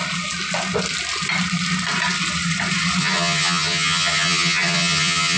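Cucumber pieces sizzling in a frying pan as a wooden spatula stirs them, with several sharp clicks of the spatula against the pan.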